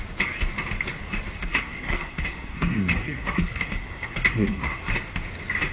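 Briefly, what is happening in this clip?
Fists repeatedly punching a hanging heavy bag.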